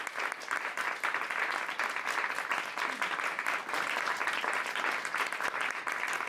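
Audience clapping steadily: applause at the end of a performance.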